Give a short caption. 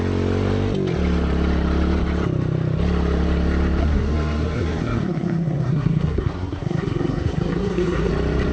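Small dirt bike's single-cylinder engine, heard from on board as it is ridden, its pitch climbing under throttle and dropping back over and over.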